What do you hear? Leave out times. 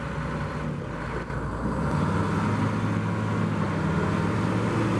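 Caterpillar 140H motor grader's diesel engine running as the grader drives.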